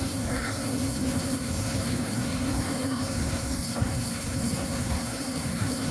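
Gravity-feed paint spray gun hissing steadily as it sprays the red colour coat onto a car bumper, with a steady low hum underneath.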